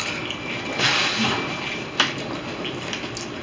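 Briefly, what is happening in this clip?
Raw whole onions being bitten and chewed.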